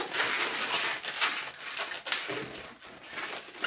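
Latex 260 modelling balloons rubbing and squeaking against each other and the hands as a bubble is pinch-twisted, with a short high squeak near the end.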